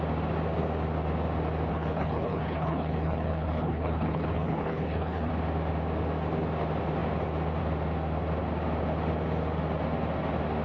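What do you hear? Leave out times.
Cessna 172's piston engine and propeller running steadily at cruise in level flight, heard inside the cabin as a constant low drone with a hiss of airflow over it.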